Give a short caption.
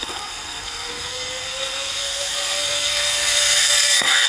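Zipline trolley pulley whirring along the cable as a rider speeds down.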